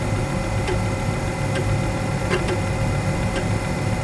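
Apple II 5.25-inch floppy disk drive spinning and writing sectors to the diskette: a faint steady hum with scattered soft, irregular clicks.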